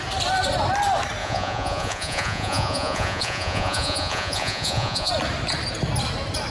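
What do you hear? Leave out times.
Basketball bouncing and being dribbled on a hardwood court.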